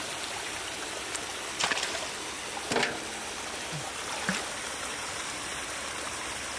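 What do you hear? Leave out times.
Steady rush of water flowing through a shallow stream.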